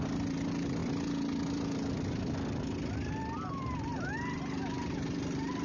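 Outrigger boat's engine running steadily under way, a loud even hum, over the rush of wind and water spray.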